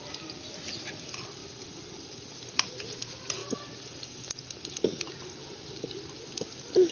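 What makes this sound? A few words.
frying food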